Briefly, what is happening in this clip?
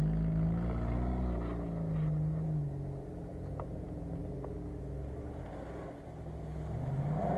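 Off-road 4x4 engines revving up and down several times.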